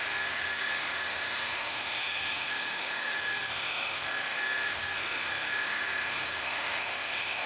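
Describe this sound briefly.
Corded electric polisher with a foam pad running steadily at one speed, buffing a glaze into clear-coated paint, with a steady motor whine over the rush of the pad on the panel.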